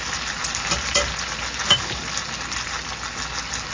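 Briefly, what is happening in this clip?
Masala-coated chicken sizzling steadily as it sautés in a stainless steel pan.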